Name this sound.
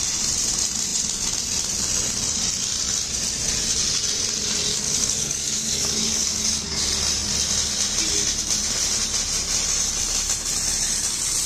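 welder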